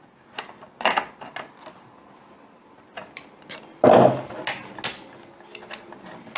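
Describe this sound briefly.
Scattered small clicks and clinks of pliers and plastic parts being handled while a switch is fastened to a cordless vacuum cleaner's plastic housing with a small nut and washer.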